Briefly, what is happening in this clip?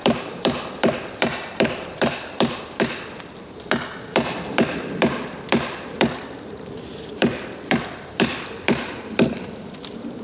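Wooden baton striking the spine of a Mora Bushcraft knife, batoning the blade through a stick.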